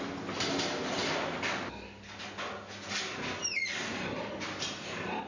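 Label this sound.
metal clatter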